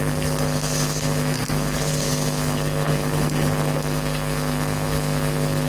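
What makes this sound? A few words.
mains hum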